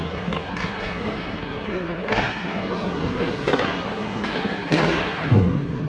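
Scattered knocks and thuds of hockey sticks and pucks striking the ice and boards, echoing in a large indoor rink, with the heaviest thud near the end.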